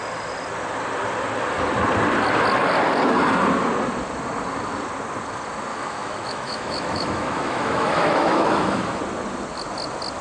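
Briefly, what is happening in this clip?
Outdoor trackside ambience: road vehicles pass one at a time, each swelling up and fading away, while insects chirp in short groups of high ticks.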